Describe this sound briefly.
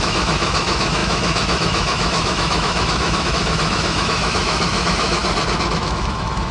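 Steam-engine-driven sawmill cutting a log.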